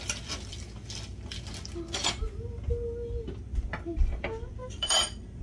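A spoon clinking and scraping against a bowl as food is stirred, with scattered small clicks of dishes and utensils on the table. One sharp clack stands out about four and a half seconds in.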